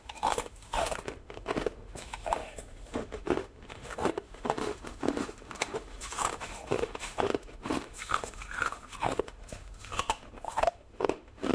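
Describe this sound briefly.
Hard, clear ice being bitten and chewed.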